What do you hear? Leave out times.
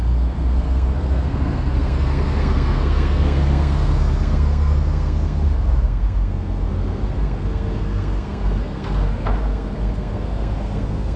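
Road traffic under a steady low rumble.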